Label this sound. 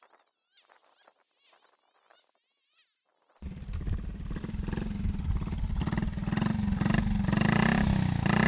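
motorcycle engine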